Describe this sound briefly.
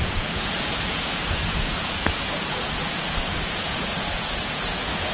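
Steady wind rushing and rustling through the leaves and tall sedge.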